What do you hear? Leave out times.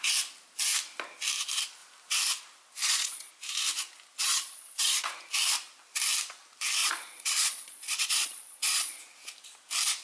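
Raw zucchini being twisted through a handheld hourglass spiralizer on its thick-noodle blade.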